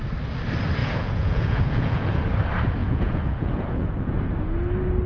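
Airbus A330 airliner's twin jet engines at takeoff thrust during the takeoff roll and liftoff: a loud, steady rumble with a rushing hiss.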